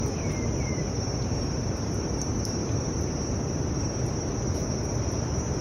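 Insects trilling in one steady, unbroken high-pitched tone over a low background hum.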